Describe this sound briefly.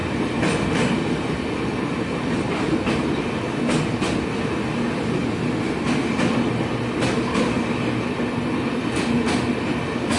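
Express passenger train running at speed over a steel truss river bridge, heard at the coach doorway: a steady rolling rumble of wheels on rail with frequent sharp wheel clicks.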